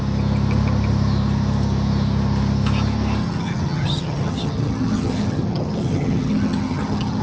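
A steady low mechanical hum, with a few faint clicks of hand tools and metal parts as spark plugs are worked loose in a truck's engine bay.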